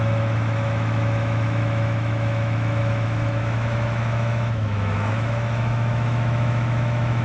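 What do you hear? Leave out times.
Caterpillar 3208 V8 diesel of a Ford F800 digger derrick truck running at raised speed to drive the hydraulics as the telescoping boom extends. A thin whine follows the engine speed.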